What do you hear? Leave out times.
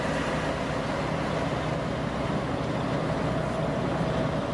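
Steady engine and road noise inside the cab of a MAN tractor unit driving at speed.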